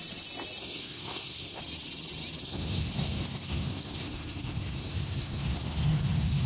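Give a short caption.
Large brown cicada (aburazemi) singing: a loud, continuous high sizzle.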